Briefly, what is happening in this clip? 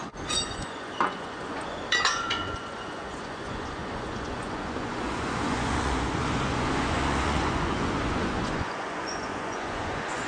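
Street noise and a Melbourne tram moving slowly through a terminus siding, its wheels running on the rails.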